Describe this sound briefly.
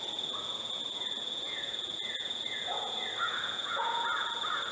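Birds calling in short repeated series of notes.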